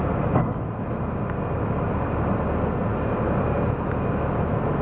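Liebherr R974 C crawler excavator's diesel engine running steadily while the boom and bucket are moved hydraulically, with a brief knock about half a second in.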